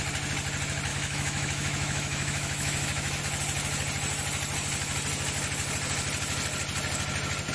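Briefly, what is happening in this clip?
Band sawmill running steadily, its drive giving a low drone under the noise of the blade cutting through a log.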